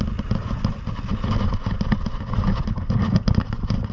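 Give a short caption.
Steady low rumble of wind and rattling from a downhill ride over rough ground.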